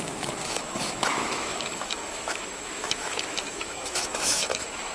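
Horse cantering on a sand arena surface: hoofbeats heard as scattered, irregular clicks and thuds.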